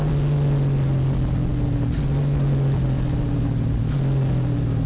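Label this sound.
race car engine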